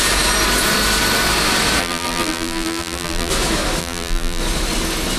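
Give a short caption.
Scania K230UB city bus under way, heard from inside the cabin: the rear-mounted Scania DC9 five-cylinder diesel runs with a steady deep rumble, its note shifting a few times as the bus drives. Road noise and frequent rattles from the interior fittings run alongside.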